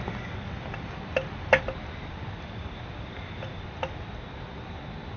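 A few sharp metallic clinks, like hand tools knocking against steel parts. Two come close together about one and a half seconds in and a fainter one follows around four seconds, over a steady low background noise.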